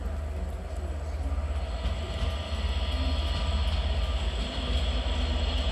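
Train running close by: a deep rumble that grows steadily louder, with a hiss joining it about one and a half seconds in.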